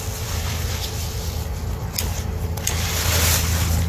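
Two sharp snaps about two seconds in, less than a second apart, as a hand works through sweet potato vines and soil, over a low steady rumble.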